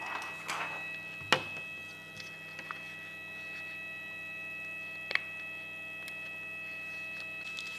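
Soft rustling of vinyl and backing sheets being peeled and handled, with two sharp knocks, the louder about one and a half seconds in and a smaller one a few seconds later. A steady electrical hum with a high whine runs underneath.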